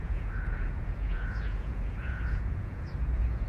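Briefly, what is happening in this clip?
An animal calling.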